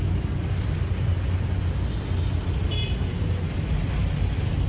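Steady rumble of heavy city road traffic, cars, vans and motorbikes, with wind buffeting the microphone. A single short vehicle horn toot comes about three seconds in.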